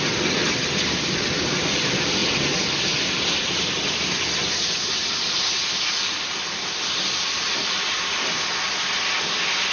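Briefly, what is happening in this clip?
Double-headed steam locomotives drawing slowly closer.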